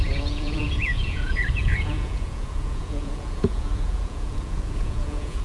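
A flying insect buzzing close by, a steady drone that breaks off and comes back, with a few short bird chirps about half a second in and a single sharp click a little past halfway.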